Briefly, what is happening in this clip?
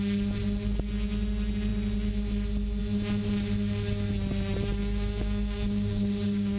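Small quadcopter drone's propellers humming steadily, a strong low pitch with a stack of overtones.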